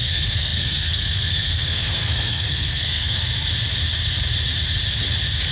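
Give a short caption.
Steady chorus of insects in the forest, a constant high-pitched drone that never lets up, over a low steady rumble.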